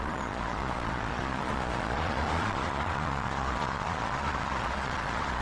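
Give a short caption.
Street traffic: a steady wash of road noise.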